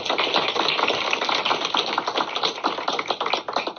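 Audience applauding, a dense patter of many hand claps that thins out near the end.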